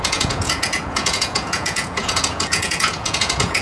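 Hand come-along ratcheting: its pawl makes rapid, repeated clicks as the handle is worked to winch the boat's hull up onto the trailer under load.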